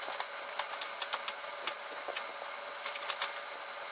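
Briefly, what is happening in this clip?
Scattered sharp clicks, taps and light knocks of hard objects being handled during the microwave installation.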